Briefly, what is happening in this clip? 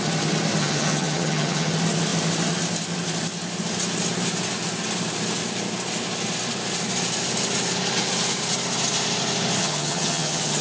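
Tractor engine running steadily under load, a constant low drone, as it pulls a Mandako Twister vertical-tillage disc through corn stalk residue, with the rushing noise of the discs and rolling baskets working the soil.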